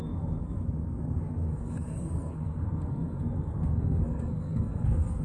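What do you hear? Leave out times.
Steady low road and engine rumble inside a moving car's cabin.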